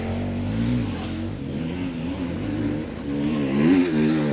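Two-stroke enduro motorcycle engine running while the rider picks up and pushes the fallen bike on a steep hill, its pitch rising and falling with throttle blips, loudest about four seconds in.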